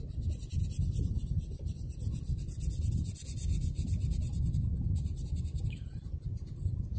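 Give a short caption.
Felt-tip marker scribbling back and forth on paper while colouring in, with a low rubbing noise from the hand moving on the page.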